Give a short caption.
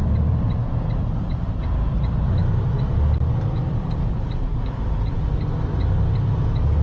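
Steady low rumble of a semi-truck's engine and tyres heard from inside the cab while it drives at highway speed.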